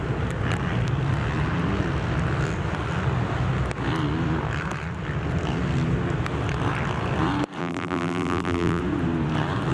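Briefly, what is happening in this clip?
Several motocross bikes racing around a dirt track, their engines revving up and down over and over with throttle and gear changes.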